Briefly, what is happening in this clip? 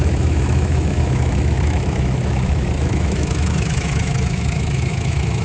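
Automatic car wash brushes and water spray going over the car, heard muffled from inside the cabin, swelling and fading in waves over a low rumble, with the Corvette's V8 idling underneath.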